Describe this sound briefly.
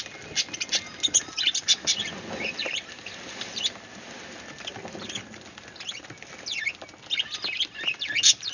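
A flock of budgerigars chattering with many quick, high chirps, with wings fluttering now and then.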